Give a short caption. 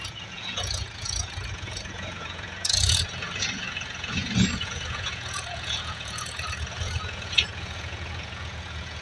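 Tractor diesel engines idling with a steady low rumble.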